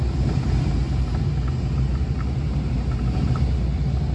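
Steady low rumble and hum of a hydroelectric dam powerhouse's air-conditioning and ventilation system together with the plant's machinery, with a few faint ticks in the middle.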